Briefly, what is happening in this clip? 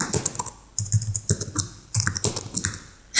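Computer keyboard being typed on: sharp key clicks in short, irregular runs with brief pauses between.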